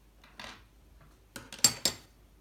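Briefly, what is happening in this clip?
Small hard plastic and metal 3D-printer kit parts, including a flat back-cover plate, being handled and set down: a handful of light clacks and clatters in short clusters with quiet gaps between.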